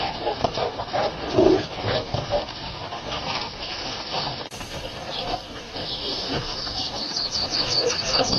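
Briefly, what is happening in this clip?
Shar pei puppies and other dogs playing together, panting and scuffling.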